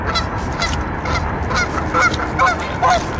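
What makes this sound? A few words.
goose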